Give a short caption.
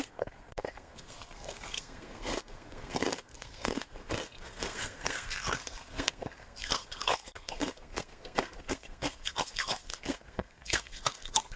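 Ice being bitten and chewed in the mouth: a dense, continuous run of sharp crunches and cracks.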